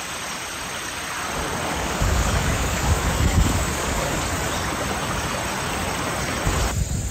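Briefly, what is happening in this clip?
Insects chirping steadily in countryside in autumn, faint and even.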